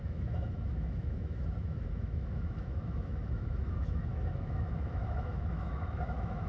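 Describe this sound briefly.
Kintetsu electric train running at speed, heard from just behind the cab.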